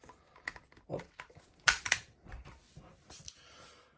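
Rotary magazine of a Winchester Xpert .22 LR bolt-action rifle being pushed back into the magazine well. A few light clicks and scrapes are followed by two sharp clicks about two seconds in as it seats.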